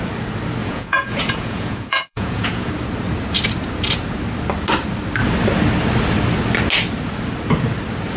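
A handful of separate sharp clicks and taps of kitchen utensils against a ceramic serving bowl as food is plated; the two loudest come about four and a half and six and a half seconds in.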